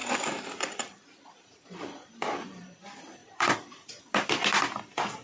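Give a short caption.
Scattered knocks and clatter of an electric cooking pot being set down on a table and its power cord being handled, with quiet gaps between.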